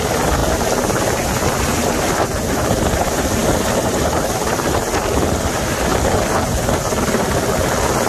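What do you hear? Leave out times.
UH-60M Black Hawk helicopter hovering close by during a hoist rescue: loud, steady rotor and turbine noise that holds at one level throughout.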